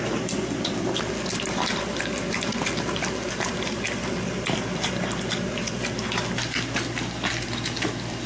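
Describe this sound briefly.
Maltese dogs eating a soft homemade fish-cake mash from bowls.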